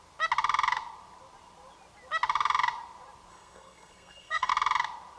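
Sandhill crane calling: three rolling, rattling calls, each under a second long and about two seconds apart.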